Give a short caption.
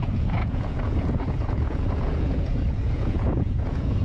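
Wind rushing over the microphone and mountain bike tyres rolling fast over a dry dirt trail, steady and loud throughout, with a few short knocks as the bike hits bumps.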